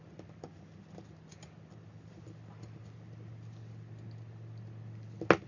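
Light clicks and taps of tweezers and a precision screwdriver against an iPhone 6 and a silicone repair mat, with one much louder sharp click about five seconds in. A faint low steady hum runs underneath.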